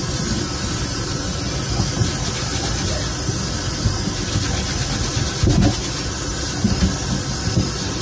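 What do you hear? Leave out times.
A steady hiss, strongest in the highest pitches, with a few scattered knocks of a knife on a wooden cutting board.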